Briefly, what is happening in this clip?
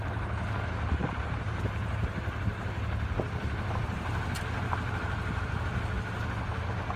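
A car driving slowly along a dirt track: a steady low rumble of engine and tyres, with a few light ticks and knocks.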